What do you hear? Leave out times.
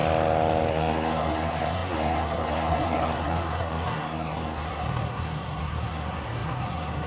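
Cessna Cardinal's piston engine and propeller at full takeoff power as the plane lifts off and passes the listener.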